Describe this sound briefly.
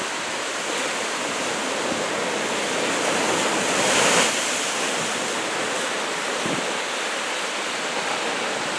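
Ocean surf from a large typhoon swell, a steady rushing wash of breaking waves and whitewater.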